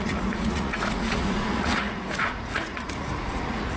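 New spin-on oil filter on a Daihatsu Tanto L375S being screwed on by hand: a string of light clicks and scrapes as the canister threads onto its mount. A steady low hum runs under it for the first half.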